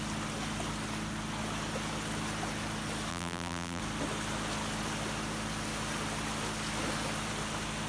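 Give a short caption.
Small waves lapping and washing up on a sandy lake shore in a steady wash of water noise, with a constant low hum underneath.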